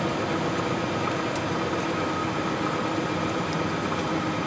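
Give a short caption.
Light aircraft's piston engine and propeller running steadily at low power, a constant drone heard from inside the cockpit while rolling on the runway after landing.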